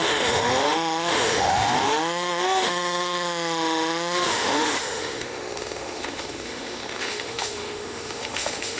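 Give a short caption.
Chainsaw revved up and down in several quick blips.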